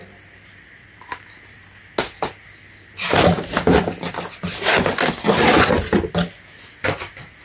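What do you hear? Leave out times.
Handling noise: scattered small clicks and taps.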